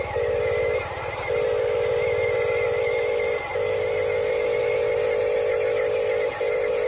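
Huina RC dump truck's electric drive motor and gearbox whining at a steady pitch as the loaded truck drives, breaking off briefly several times, the longest gap about a second in.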